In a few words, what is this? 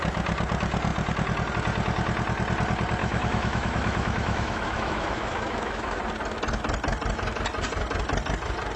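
motor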